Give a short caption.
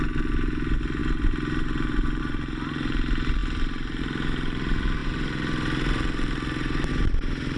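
Single-cylinder diesel engine of a two-wheel walking tractor running steadily under load, pulling a trailer heavy with rice sacks across a soft field.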